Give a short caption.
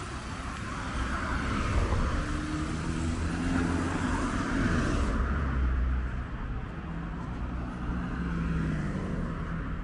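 Road traffic: cars passing close by one after another.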